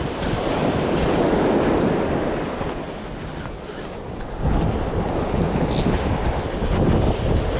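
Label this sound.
wind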